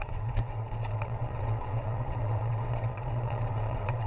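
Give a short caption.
Steady wind and road noise from a bicycle in motion, picked up by a handlebar-mounted GoPro Hero 4 action camera, with scattered small clicks and rattles from bumps in the paved path.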